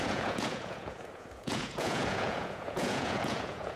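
WECO Big Surprise firework battery firing shots that burst overhead: four loud bangs in quick succession, each trailing off, with fainter pops between them.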